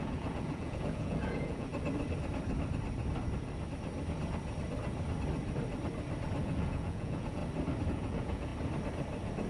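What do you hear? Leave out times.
Talyllyn Railway's narrow-gauge steam locomotive No.3 'Sir Haydn' under way, heard from the cab: a steady rumble and rattle of the engine and its wheels on the track.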